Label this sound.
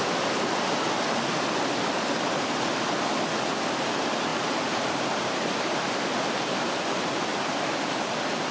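waterfall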